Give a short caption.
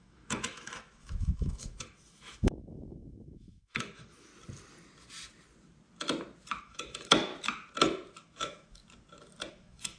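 Bench chisel paring a stopped dado in cherry by hand.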